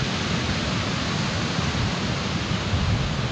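Wind on the microphone: a steady hiss with low, uneven buffeting.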